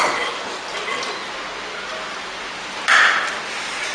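Metal spoon knocking against a glass bowl twice: once at the start and again, louder, about three seconds in, each knock ringing briefly.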